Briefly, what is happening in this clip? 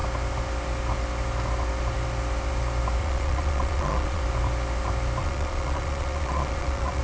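Steady electrical hum with a faint hiss, from the recording setup, with faint, soft ticks scattered irregularly throughout.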